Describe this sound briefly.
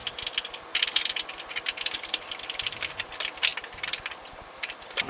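Quick, irregular small clicks and rattles of a screwdriver working screws out of a Henry Micro vacuum cleaner's plastic housing as the housing is pulled apart.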